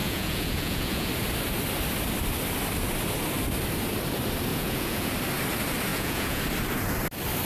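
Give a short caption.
Steady wash of heavy surf breaking on the beach, with a rumble of wind on the microphone.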